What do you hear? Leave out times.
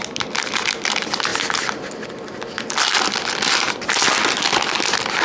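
Foil trading-card pack wrapper crinkling as it is torn and peeled open by hand. The crackle comes in two spells.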